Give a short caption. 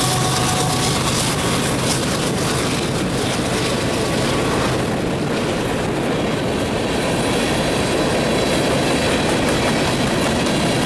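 Passing freight train.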